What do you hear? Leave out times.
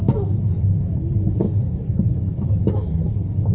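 Tennis ball struck back and forth by rackets in a rally on a grass court.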